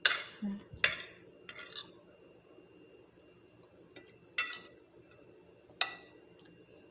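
A metal utensil clinking against a plate while a chopped egg salad is stirred: a few separate sharp clinks, three close together in the first two seconds, then single ones about four and a half and six seconds in.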